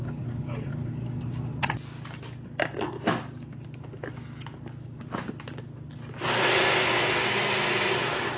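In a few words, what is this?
food chopper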